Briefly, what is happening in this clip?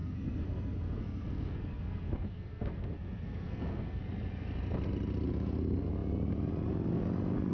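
Motorcycle engine running on the move, with wind noise on the microphone.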